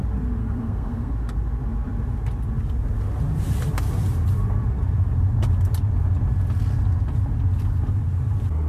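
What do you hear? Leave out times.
Car driving on a winter road, heard from inside the cabin: a steady low rumble of engine and tyre noise, with a few brief clicks.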